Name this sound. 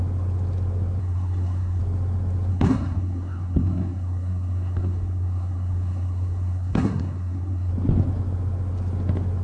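fireworks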